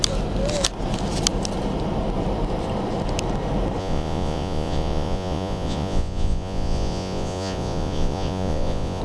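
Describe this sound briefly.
Steady road and engine rumble heard inside a moving car's cabin, with occasional light clicks.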